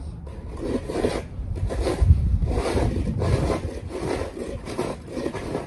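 Snow being scraped and crunched by hand in repeated short strokes, about two a second, with a low rumble about two seconds in.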